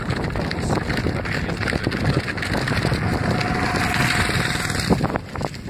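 Wind buffeting the microphone, with the plastic wheels of a child's ride-on toy crunching and rattling over sandy dirt and gravel.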